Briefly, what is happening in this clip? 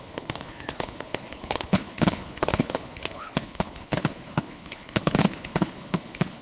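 Fireworks display.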